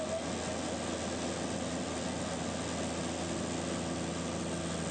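Propeller aircraft's engines running steadily, heard from inside the cabin: an even, unchanging hum with a few steady low tones in it.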